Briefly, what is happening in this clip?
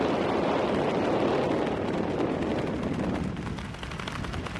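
Loud, rough rush of wind buffeting the microphone over the noise of a light aircraft in flight.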